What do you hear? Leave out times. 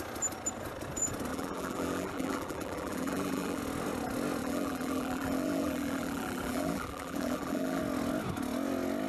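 Dirt bike engine running under constantly changing throttle, its pitch rising and falling as the bike works along rocky single-track.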